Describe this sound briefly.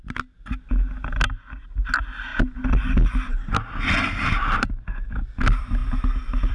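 Low road and engine rumble heard inside a moving minivan, with many sharp clicks and knocks from the camera on its selfie stick being handled and swung around.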